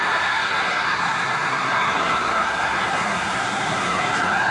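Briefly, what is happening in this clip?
Several fire-engine sirens wailing over one another.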